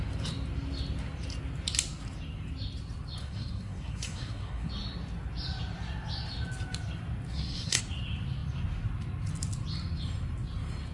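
Fresh red flowers being pulled apart by hand: sharp snaps of stems breaking and soft tearing and rustling of petals, a few clear snaps among many small rustles, over a steady low hum.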